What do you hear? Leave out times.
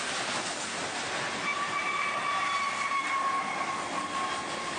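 Norfolk Southern freight train's loaded hopper cars rolling past on the rails, a steady loud rumble of steel wheels.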